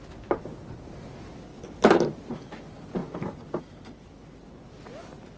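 Wooden knocks and thumps of objects handled on a wooden table: a sharp knock about half a second in, a louder thump about two seconds in, then a few lighter knocks.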